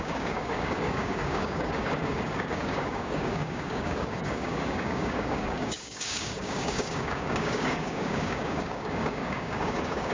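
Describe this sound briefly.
Freight train in motion, heard from the walkway of one of its Ferromex GP40-2 diesel locomotives: a steady rumble with wheels clattering over the rail joints.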